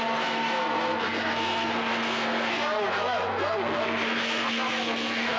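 CB radio speaker receiving skip on a crowded channel: garbled, overlapping voices under heavy static, with steady whistling tones from clashing signals running through them.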